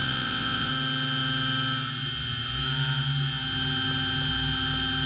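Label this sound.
CNC mill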